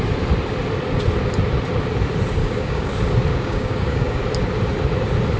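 A steady low rumble with a few faint ticks.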